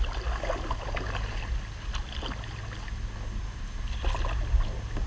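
Kayak paddling: a paddle dipping and water dripping in small, irregular splashes and ticks over a steady low rumble.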